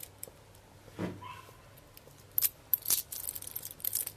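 Handling noise of a stainless steel watch and its box: the bracelet links clink and the plastic box insert clicks and rustles in a dense cluster in the second half, after a brief pitched sound about a second in.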